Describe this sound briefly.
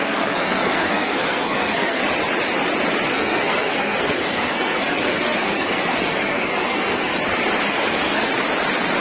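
Stream water rushing steadily, a constant unbroken sound of flowing water.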